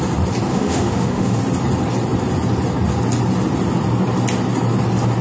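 A steady low hum, with a few faint brief clicks of hands working food on metal plates.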